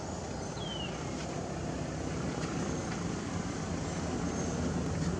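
Steady low rumble of background noise, with one short high falling squeak about half a second in.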